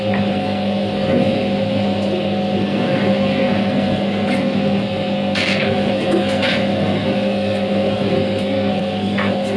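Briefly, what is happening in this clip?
Światowit M4 impeller washing machine washing a load: its capacitor-run EDA SED-110-4 electric motor hums steadily while the impeller churns the water and laundry.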